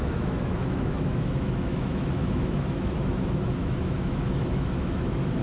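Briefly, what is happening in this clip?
Steady rush of air over a Schweizer SGS 2-32 glider in unpowered soaring flight: a loud, even wind noise with a faint low hum beneath it.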